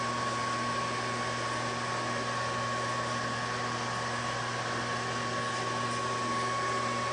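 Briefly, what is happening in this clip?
Steady machine hum with a thin high whine over a soft hiss, unchanging throughout.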